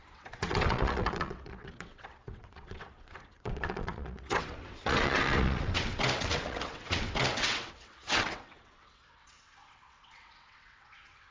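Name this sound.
banging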